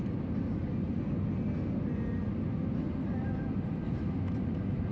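Steady cabin noise inside an Airbus A320neo descending on approach with flaps extended: a loud, even low rush of airflow and engine hum.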